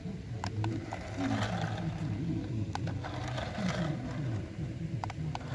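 Small electric motor and gears of a toy race car whirring in spurts as it drives, with a few sharp plastic clicks.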